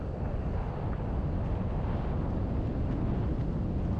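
Wind rushing over the camera microphone of a mountain bike descending fast, mixed with the rumble of tyres rolling over a dirt trail. It grows louder in the first half-second and then holds steady.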